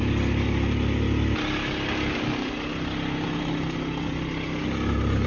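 ATV engine running at low speed off-road. It is louder for the first second and a half, then eases off, and picks up again briefly near the end.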